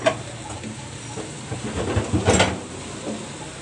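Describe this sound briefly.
Chopped vegetables frying in oil in a non-stick kadhai, stirred with a wooden spoon: a steady sizzle with a few knocks of the spoon against the pan.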